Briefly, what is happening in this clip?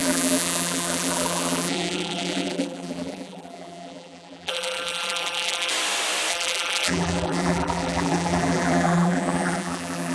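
Turbo-diesel Duramax pickup running hard under full load while pulling a weight-transfer sled, with a turbo whistle rising in pitch. The sound changes abruptly several times as other vehicle engine sounds take over later on.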